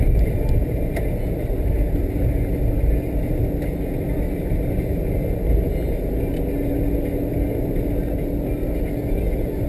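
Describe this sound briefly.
Car-interior driving noise picked up by a windscreen dashcam: a steady low rumble of engine and tyres on asphalt, with a few brief bumps along the way.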